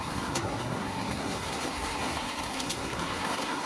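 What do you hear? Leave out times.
Train rolling along the track: a steady rattling of wheels and running gear.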